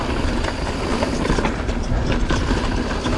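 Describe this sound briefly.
Mountain bike ridden fast down a dirt trail: tyres running over dirt, the bike clattering and knocking over bumps, and wind rumbling on the microphone.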